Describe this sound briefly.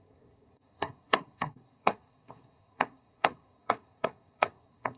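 Kitchen knife mincing carrot and mushrooms on a cutting board.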